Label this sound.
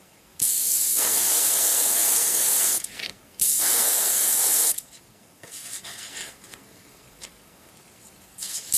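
airbrush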